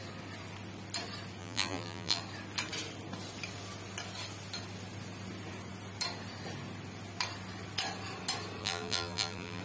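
A flat metal spatula scraping and tapping on a dosa griddle as the dosas are loosened and lifted, in irregular sharp clicks and scrapes that come thickest about two-thirds of the way in. A steady low hum runs underneath.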